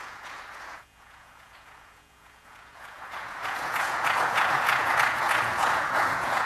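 Audience applause, soft at first, swelling about two and a half seconds in and tapering off near the end.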